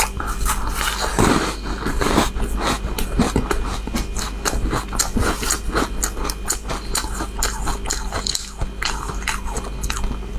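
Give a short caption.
Crunching and chewing of frozen milk ice close to a lapel microphone: a continuous crackle of small ice cracks.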